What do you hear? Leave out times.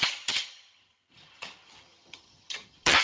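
Rifle shots from several shooters on a firing line: about a dozen sharp cracks at irregular intervals, with fainter clicks between them.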